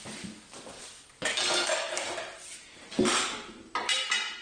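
Steel tools on a manual tire changer: the long changer bar and a tire iron clanking and scraping against the changer and the wheel during a bead dismount. There are sharp metal clanks about one and a half seconds in and about three seconds in, then a cluster just after four seconds that rings briefly.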